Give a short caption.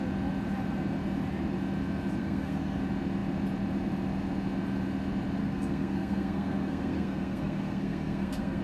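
Steady cabin drone of an Airbus A330neo airliner in flight, its Rolls-Royce Trent 7000 turbofans giving a loud, even rumble with a strong low hum, heard from a seat by the wing.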